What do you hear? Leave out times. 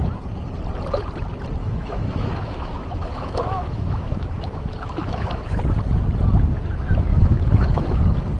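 Beach ambience: a steady low rumble of wind on the microphone, with scattered snatches of people's voices.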